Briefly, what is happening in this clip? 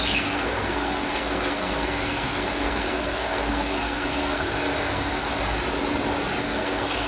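Red-whiskered bulbul calls.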